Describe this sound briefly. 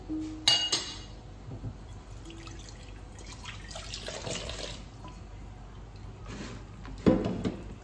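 Washing up at a stainless steel sink: a few sharp knocks and clinks of a knife, pot and chicken pieces against the sink and bowl.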